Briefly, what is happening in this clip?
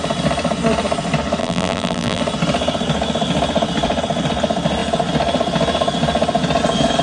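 Stand mixer running steadily, its beater whipping eggs and brown sugar in a metal bowl until creamy.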